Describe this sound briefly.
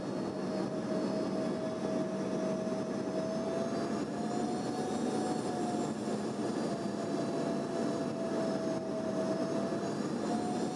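Cabin noise of an Embraer ERJ-145 airliner on approach with flaps out: a steady rush of air and engine noise from its rear-mounted Rolls-Royce AE3007 turbofans.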